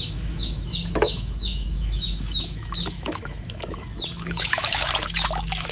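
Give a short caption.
Shallow muddy water splashing, with plastic toys knocking and scraping in it, under repeated short bird chirps.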